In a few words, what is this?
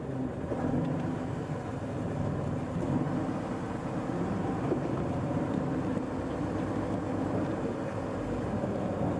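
truck engine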